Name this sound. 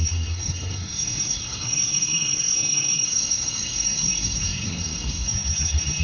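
diesel locomotive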